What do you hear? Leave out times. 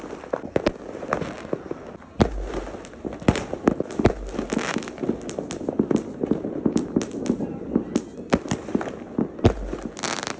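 Fireworks going off overhead: a dense, irregular run of sharp bangs and pops.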